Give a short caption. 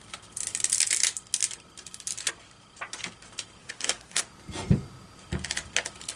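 Handling noise on a paper-covered work table: scattered light clicks and taps as a plastic scraper tool and a glitter tumbler are picked up and set down.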